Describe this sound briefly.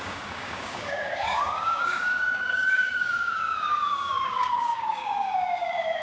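Street traffic noise.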